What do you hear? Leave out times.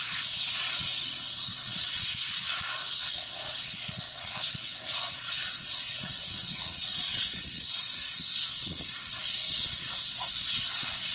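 Steady hissing that swells and fades, over a constant low machine hum, with a few light knocks.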